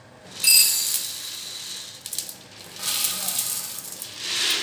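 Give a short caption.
Dry chana dal (split chickpeas) poured in several goes into a stainless steel pot, the hard grains rattling and pattering on the metal, with clinks of the steel vessels in between.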